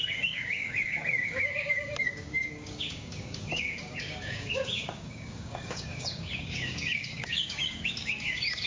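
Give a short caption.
Several caged green leafbirds (cucak ijo) singing at once.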